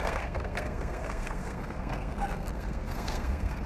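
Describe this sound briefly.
Paper takeaway bags rustling as they are packed into an insulated delivery box, with a few clicks and knocks as the box lid is pushed shut, over a steady low rumble.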